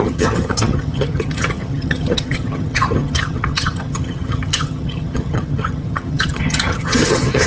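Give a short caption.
Close-miked chewing and biting of shrimp, with irregular wet clicks and crunches from the mouth over a faint steady hum.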